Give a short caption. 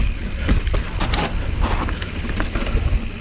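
Mountain bike rolling fast down a dry dirt trail: tyres crunching over dirt and leaves, with scattered rattles and clicks from the bike over bumps and steady wind rumble on the chest-mounted camera's microphone.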